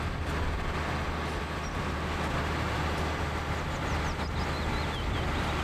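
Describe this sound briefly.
Concrete mixer truck's diesel engine running steadily.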